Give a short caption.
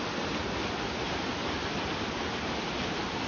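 Waterfall pouring down a rock face and splashing at its foot: a steady, unbroken rush of water.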